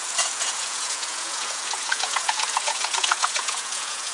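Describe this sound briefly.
Food frying in oil on a street-stall griddle, sizzling steadily.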